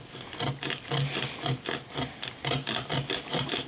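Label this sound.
knife cutting rope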